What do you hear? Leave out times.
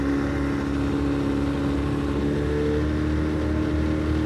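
West Bend Tiger Shark 80 hp two-stroke outboard motor running steadily with the boat under way, over the rush of the wake.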